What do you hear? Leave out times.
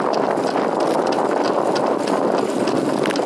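Schwinn Traveler bicycle rolling downhill at speed.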